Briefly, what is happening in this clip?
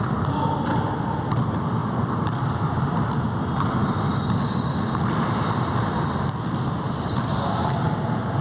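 Basketball bouncing now and then on an indoor court's floor, over a steady background noise.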